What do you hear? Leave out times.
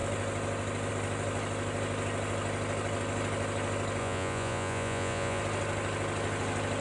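Lister four-cylinder diesel generator set starting on its electric starter.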